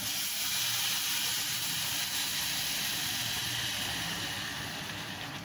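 Water poured from a jug into a saucepan of basmati rice frying in olive oil and butter, hissing and sizzling as it hits the hot pan. The hiss starts suddenly and slowly dies down.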